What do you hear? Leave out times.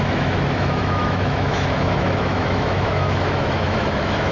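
Diesel engines of big-rig semi tractors running as a line of trucks drives slowly past, a loud steady low drone.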